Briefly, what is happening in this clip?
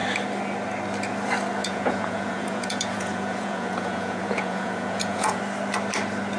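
Irregular sharp clicks and taps as plastic limit-switch brackets are handled and pressed against the metal carriage of a CNC mill, over a faint steady hum.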